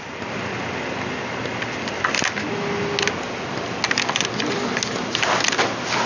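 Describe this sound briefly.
Handheld camcorder handling noise: scattered sharp clicks and taps.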